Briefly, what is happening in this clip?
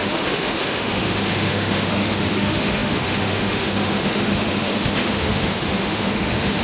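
Steady rain falling, an even hiss with scattered drops ticking close by.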